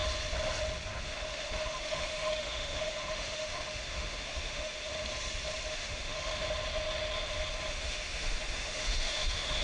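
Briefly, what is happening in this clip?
Wind buffeting an action camera's microphone while kitesurfing through surf, with water rushing and splashing beneath it. A steady high-pitched whine runs underneath all the way through.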